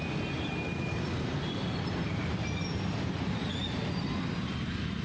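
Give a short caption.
Dense road traffic moving slowly through floodwater: motorbike and autorickshaw engines running together with tyres churning through standing water, in a steady mix.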